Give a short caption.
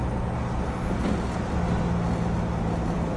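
Stock exhaust of an Isuzu KB300's 3.0-litre four-cylinder turbo diesel, heard from under the pickup while driving: a steady engine drone over road rumble.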